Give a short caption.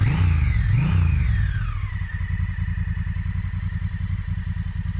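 Honda Africa Twin motorcycle's parallel-twin engine idling with a steady pulsing beat.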